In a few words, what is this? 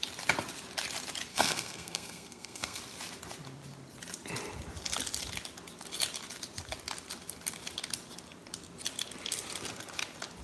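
card pack wrapper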